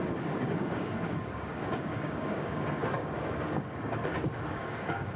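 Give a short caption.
Running sound of a JR West 117 series (100 subseries) electric train heard from inside the passenger car: a dense, steady rumble of wheels and traction motors with light clacks over the rail joints.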